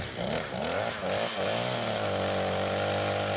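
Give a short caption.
Two-stroke chainsaw running.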